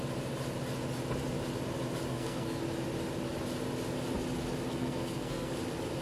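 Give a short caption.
New Holland 8070 combine harvester's diesel engine running steadily under a constant drone.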